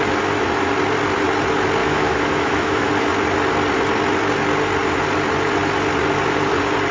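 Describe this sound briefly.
A steady mechanical hum with hiss and a few held low tones, unchanging throughout.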